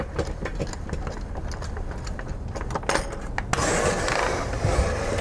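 Crank of a BLUU cantilever patio umbrella being wound down: a run of small clicks from the crank mechanism, with a couple of louder clicks about three seconds in, then a rush of swishing as the canopy folds closed.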